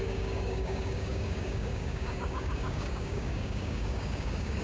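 Steady low rumble of vehicle engines, with a faint held tone for the first three seconds.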